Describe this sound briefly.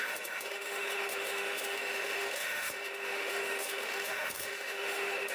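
Bench drill press running and cutting a stainless steel gasket plate held flat by hand: a steady motor hum with a harsh metal-cutting noise and many small ticks.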